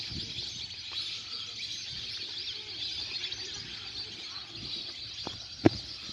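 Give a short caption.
Wetland ambience.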